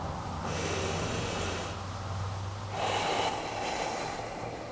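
A woman's slow, deliberate breaths, two of them, about a second in and about three seconds in, over a steady low hum.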